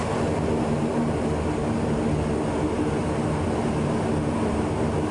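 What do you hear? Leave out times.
Saab 2000's Rolls-Royce AE 2100A turboprop engines and propellers heard from inside the cabin while taxiing: a steady drone with several steady tones.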